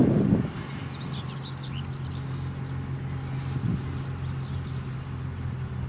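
Manitou MLT 840 telehandler's diesel engine running steadily as the machine drives along, a low even hum. Wind buffets the microphone in the first moment, and birds chirp briefly a second or two in.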